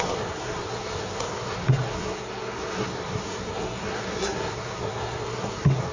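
Honeybees buzzing steadily around an open hive, with two sharp knocks about four seconds apart as a wooden hive frame is tapped to jar small hive beetles off it.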